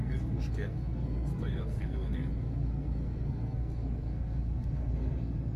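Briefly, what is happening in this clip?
Truck cab interior while cruising on a highway: the diesel engine and tyres give a steady low drone.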